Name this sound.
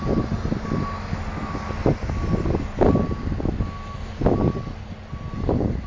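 backup alarm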